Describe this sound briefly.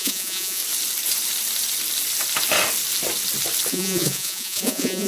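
Shrimp, scallops and sliced sausage sizzling steadily on a hot grill plate.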